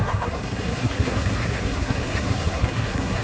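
Vintage tractor engine running at low speed, a steady low pulsing beat.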